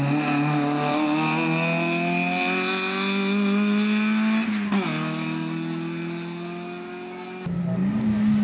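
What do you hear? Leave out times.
Peugeot 106 rally car driven hard on a tarmac stage, its engine revving high and climbing in pitch through the gears, with tyre squeal as it corners. The sound jumps abruptly a couple of times between passes.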